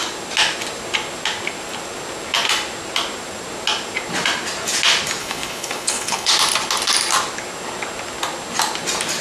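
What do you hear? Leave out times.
Precision screwdriver working small screws out of a laptop's bottom case: scattered small metallic clicks and clinks of the screwdriver, screws and tools, with a few busier clusters of clicks.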